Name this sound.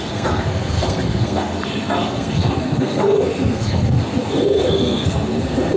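pigeon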